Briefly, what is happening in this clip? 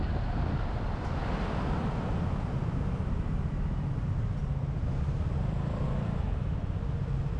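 Wind rushing over the microphone of a moving motor scooter, mixed with road and car-traffic noise.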